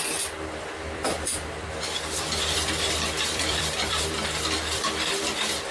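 A few sharp metal clinks as a small stainless steel bowl and strainer are handled and set down, then a wire whisk scraping and ticking quickly against a plastic mixing bowl as kutsinta batter is stirred.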